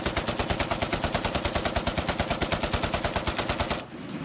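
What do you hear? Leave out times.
Browning M1919A4 belt-fed machine gun firing full-auto.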